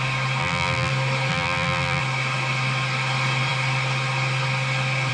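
Upgrade exhaust fan of an xTool F1 Ultra laser engraver running at full speed and blowing air out through its exhaust hose past a handheld vane anemometer: a steady hum under a constant rush of air.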